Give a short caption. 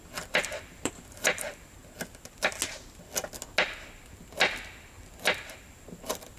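Knife chopping raw duck on a wooden cutting board.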